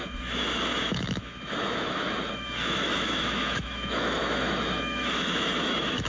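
Radio channel hiss and static with no one talking, dropping out briefly about once a second, with sharp clicks about one and a half seconds in, about three and a half seconds in and near the end.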